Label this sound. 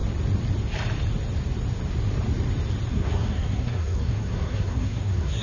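outdoor ambience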